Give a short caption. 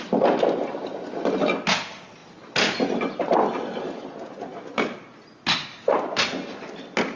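Clay roof tiles being smashed while an old roof is stripped: repeated sharp cracks and clattering shards, coming in irregular clusters with short pauses between them.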